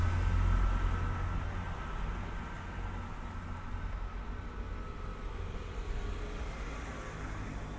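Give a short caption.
A car driving past on a narrow street.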